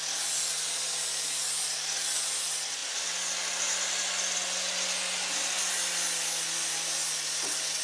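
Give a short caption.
Electric angle grinder with a flap disc running continuously, grinding steel tubing with a steady motor hum over a dense hiss. The pitch shifts slightly now and then as it is worked along the metal.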